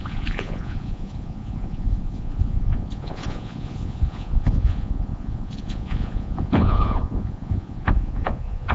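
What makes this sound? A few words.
fish splash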